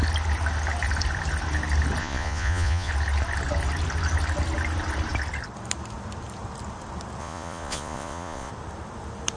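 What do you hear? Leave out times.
Small solar-powered floating fountain spraying into a bowl pond, the jet splashing and trickling onto the water surface.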